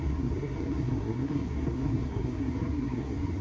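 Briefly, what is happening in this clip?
2007 Heil gas furnace starting up: the draft inducer fan runs steadily with a thin whine while the hot surface igniter glows.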